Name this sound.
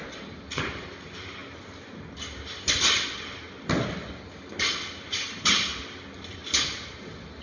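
box jumps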